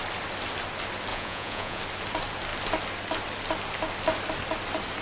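Steady rain falling, with a short run of light pitched plinks like drips about halfway through.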